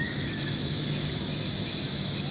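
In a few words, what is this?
traffic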